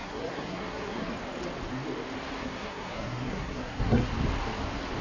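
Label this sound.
wind noise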